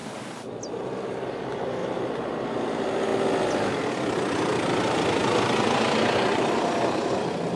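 Mercedes-Benz X-Class pickup driving past on a dirt track, its engine and tyres growing louder for several seconds and fading away near the end.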